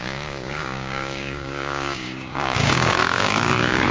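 A motor running and revving, its pitch rising and falling. About two and a half seconds in, a louder, rougher engine sound cuts in suddenly and holds.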